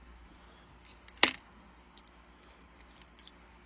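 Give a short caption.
A few small, sharp clicks and taps as tweezers set tiny brass lock pins into a pin tray and the disassembled lock's parts are handled.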